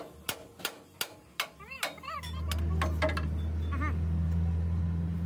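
Hammer blows on metal, about three a second, stop about one and a half seconds in. A steady low machine hum then takes over, with a few brief bits of voice over it.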